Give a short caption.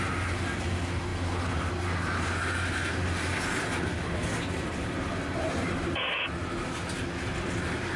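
Loaded coal hopper cars rolling past close by.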